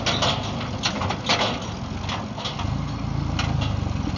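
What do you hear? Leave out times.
Farm tractor diesel engine running steadily, pulling a sugar beet harvester at work, with scattered mechanical knocks.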